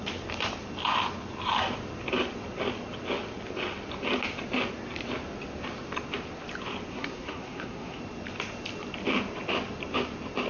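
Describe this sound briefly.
Close-up crunching and chewing of a crisp rice cookie, in irregular crackly bites.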